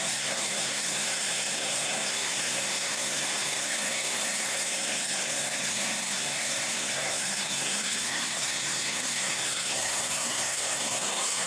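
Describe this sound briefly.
Two-stroke chainsaw running loud and steady at high speed.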